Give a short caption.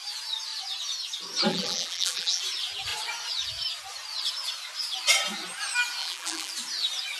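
Many small birds chirping and twittering in a steady chorus.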